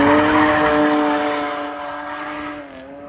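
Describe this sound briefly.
Drift car's engine held at high revs as the car slides sideways through a corner, with tyres skidding.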